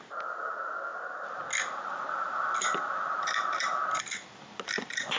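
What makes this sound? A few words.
toy gun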